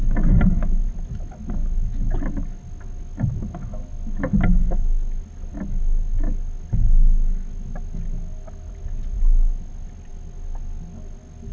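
Water slapping and sloshing against the hull of a small fibreglass fishing boat as it rocks on the swell, in irregular surges every second or two over a low steady rumble.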